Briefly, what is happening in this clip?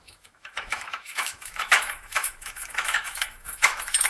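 A steady low outdoor rumble with two short bird calls, each a quick run of notes.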